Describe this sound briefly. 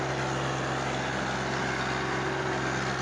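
Old Fiat 480 tractor's three-cylinder diesel engine running steadily under heavy load as it pulls a trolley loaded high with sugarcane across soft field ground.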